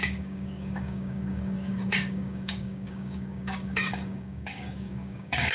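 Stainless steel spoon clinking against a steel bowl and steel thali while dal is spooned out: a few sharp separate clinks, then a louder clatter near the end. A faint steady low hum runs underneath.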